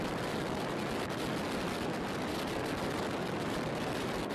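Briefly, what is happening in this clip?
Loud, steady wind rush over the microphone of a motorcycle riding at motorway speed, with the bike's running noise blended into it.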